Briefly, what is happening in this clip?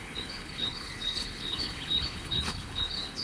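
Small bird calling.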